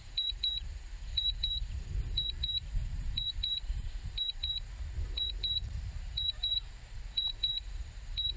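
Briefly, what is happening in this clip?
Strong wind buffeting the microphone as a heavy, gusting low rumble.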